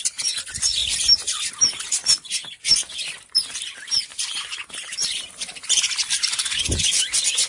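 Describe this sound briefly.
A flock of budgerigars chattering and chirping continuously, many birds at once in a dense, high-pitched warble. A few dull low thumps break in now and then.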